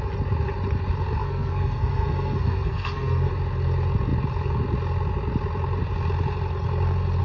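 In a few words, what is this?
backhoe loader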